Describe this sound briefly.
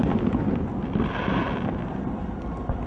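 Aerial fireworks shells bursting in a rapid string of sharp bangs.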